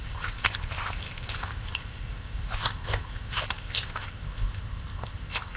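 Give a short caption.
Bare feet and hands sloshing and splashing in shallow muddy water, with faint, scattered small splashes.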